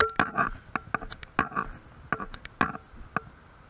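A series of sharp knocks, roughly two a second and unevenly spaced, each with a brief ring at the same pitch. They come from walking with the camera: the footsteps jar the camera and its mount.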